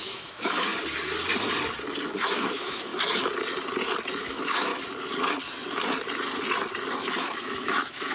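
Milk squirting into a pail as a cow is milked by hand: a rhythmic series of hissing squirts, one with each squeeze of a teat.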